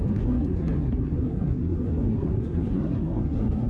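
Airliner cabin noise during landing, heard inside the cabin: a loud, steady low rumble of the engines and the aircraft rolling on the runway.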